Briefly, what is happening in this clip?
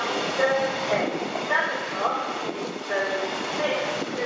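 A passenger train rolls slowly past.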